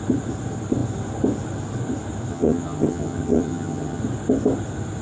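Writing by hand: about a dozen faint, short, irregular strokes and taps of a pen or marker as a heading is written out.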